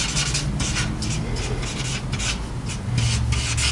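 A blending stump rubbing over graphite on sketch paper in short, quick back-and-forth strokes, about four a second, faint and scratchy.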